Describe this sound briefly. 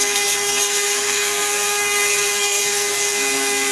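Small handheld rotary tool with a fine burr grinding into porous stone: a faint, steady high whine that wavers slightly in pitch.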